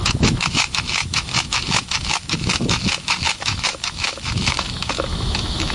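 Airsoft gun firing a rapid string of shots, about seven or eight sharp cracks a second, stopping about three-quarters of the way through.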